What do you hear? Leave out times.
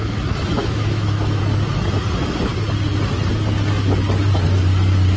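Engine and drivetrain of a Wildcat XX side-by-side running steadily as it drives, heard from the passenger seat.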